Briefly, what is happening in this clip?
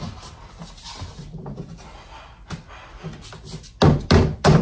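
Particleboard cabinet panels knocking as they are handled and fitted together.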